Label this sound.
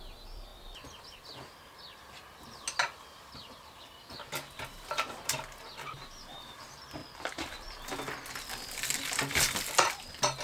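cant hook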